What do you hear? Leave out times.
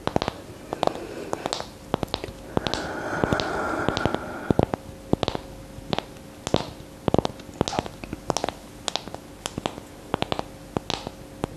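Long fingernails tapping on small light wooden blocks close to the microphone.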